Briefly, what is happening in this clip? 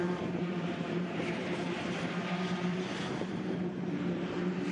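A pack of racing pickup trucks at full race pace, several engines running hard at once. Their pitches overlap and shift as the trucks brake, change gear and accelerate through a corner.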